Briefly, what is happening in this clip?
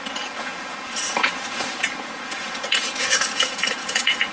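Scattered clicks and light knocks as coffee beans are handled and loaded into a stainless-steel hand coffee grinder.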